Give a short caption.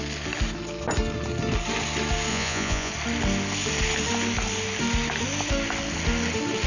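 Noodles with egg and shrimp sizzling as they fry in a non-stick wok, stirred and tossed with a wooden spatula that scrapes and clicks against the pan.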